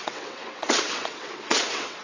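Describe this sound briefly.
Fireworks display: aerial shells launching and bursting in a rapid, uneven series of about twenty sharp bangs, each trailing off in a short echo.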